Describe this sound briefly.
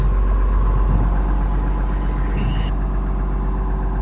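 Tata Hitachi EX110 excavator's diesel engine idling steadily.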